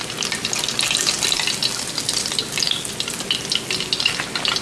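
Hot vegetable oil in an electric deep fryer sizzling, with a quiet, steady patter of small crackles and pops.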